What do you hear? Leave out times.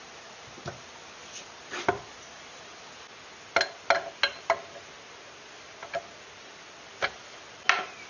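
Scattered sharp metal clinks and knocks, about ten in all, some briefly ringing, as steel timing gears and parts are handled and fitted onto a small diesel engine's crankcase.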